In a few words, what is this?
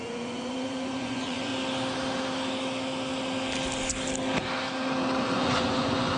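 vacuum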